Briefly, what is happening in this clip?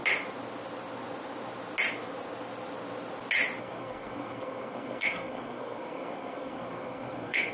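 Side cutters snipping the excess tails off plastic zip ties.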